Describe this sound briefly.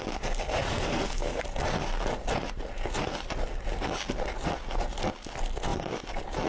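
Ice coated in matcha powder being bitten and chewed: a dense, continuous run of sharp cracks and crunches.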